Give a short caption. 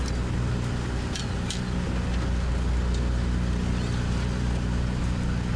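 Sportfishing boat's diesel engine running with a steady low drone, with a few short sharp clicks from the deck over it.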